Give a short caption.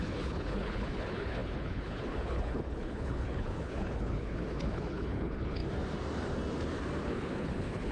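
Sea surf breaking and washing over shore rocks, with wind buffeting the microphone in a steady, loud rumble.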